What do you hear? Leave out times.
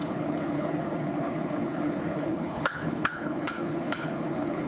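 Hand hammer striking a horseshoe held in tongs on an anvil face to straighten it: runs of sharp blows, some ringing briefly. A steady low drone runs underneath.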